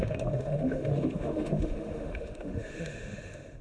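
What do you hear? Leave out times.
Underwater ambience picked up by a GoPro.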